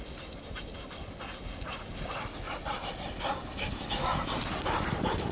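A dog panting and its paws striking through snow as it runs up, getting steadily louder as it comes close.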